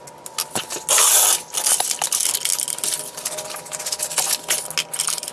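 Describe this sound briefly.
Metal hand tools clinking, rattling and scraping in irregular clicks and knocks during work on the underside of a car's rear differential.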